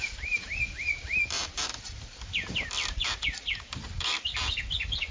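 A bird calling in three runs of quick, high chirps; the middle run is a series of notes that each sweep down in pitch. A few dull knocks fall between the runs.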